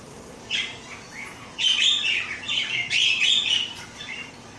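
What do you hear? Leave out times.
Budgerigars chirping and squawking in many short, high calls.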